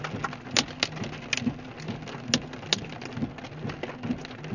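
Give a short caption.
Hail and heavy rain pelting a car's roof and windows, heard from inside the cabin: a steady drumming with many sharp, irregular knocks from large hailstones.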